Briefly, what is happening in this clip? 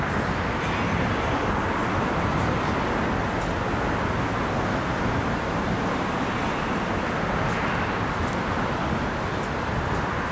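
Steady, loud outdoor rushing noise with an uneven low rumble underneath, like road traffic, and no single distinct event.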